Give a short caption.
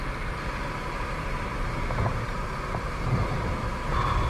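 Wind buffeting and road noise while riding a Kymco 125 cc scooter.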